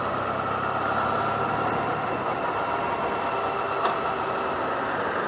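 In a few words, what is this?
motorcycle engine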